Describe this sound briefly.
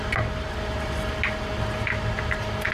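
Irregular light clicks and taps, about eight in all, of small metal and plastic parts of a Daiwa D-Wave spinning reel being handled as its side plate is fitted back onto the body.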